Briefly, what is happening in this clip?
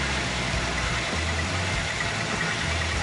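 Car engine idling steadily at about 700 RPM.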